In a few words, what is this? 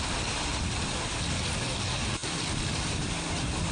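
wind and waves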